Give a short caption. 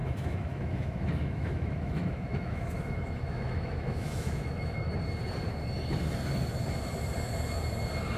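Norfolk Southern double-stack intermodal train rolling past, its wheels squealing in a steady high tone over the rumble of the cars.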